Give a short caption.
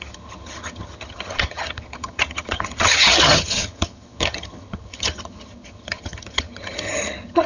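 A Beyblade's plastic-and-cardboard blister pack being torn open by hand, in irregular rips and crinkles of plastic.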